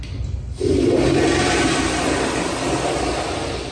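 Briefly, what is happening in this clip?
Kohler commercial toilet flushing.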